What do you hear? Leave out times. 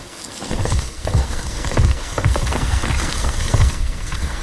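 Footsteps and dry grass rustling and crackling as people walk through tall dry grass.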